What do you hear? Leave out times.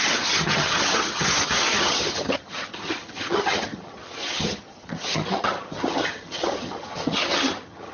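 Large sheets of plastic film and paper crackling and rustling as they are shaken out and laid over a print table.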